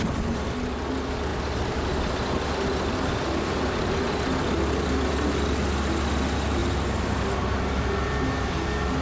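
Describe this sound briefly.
Kubota combine harvester running steadily under load while harvesting rice, a dense engine and threshing drone with a strong low hum.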